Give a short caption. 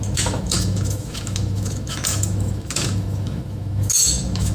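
Irregular small clicks and taps of plastic and metal as hands unlatch ribbon-cable connectors and free an HP ProBook laptop's motherboard from its chassis.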